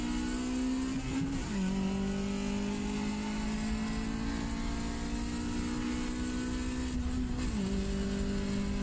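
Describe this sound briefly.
Car engine heard from inside the cabin, accelerating through the gears.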